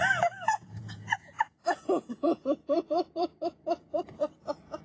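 Two women laughing hard: a high, sliding squeal of laughter at the start, then rapid, rhythmic laughter of about four to five short bursts a second.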